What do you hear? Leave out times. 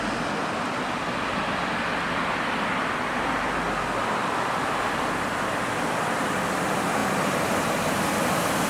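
TER regional train rolling past on the tracks close by.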